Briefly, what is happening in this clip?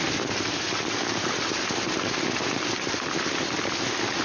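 Heavy tropical rain falling steadily, a constant dense hiss of drops on leaves, plants and wet ground.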